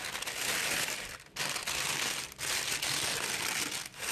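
Thin tissue paper crinkling and rustling as a hand pulls it open and pushes it aside, in several bursts with short pauses between.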